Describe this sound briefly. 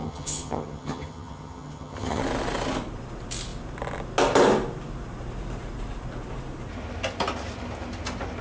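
Packing tape on a cardboard box being slit and pulled open.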